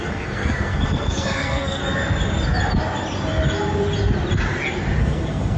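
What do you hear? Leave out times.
Crows cawing: a run of about four harsh caws in quick succession, with other birds calling faintly.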